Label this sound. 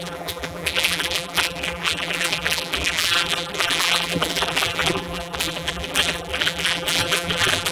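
plastic bag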